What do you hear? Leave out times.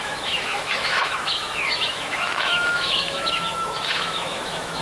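Several songbirds chirping and calling outdoors: many short, quick notes throughout.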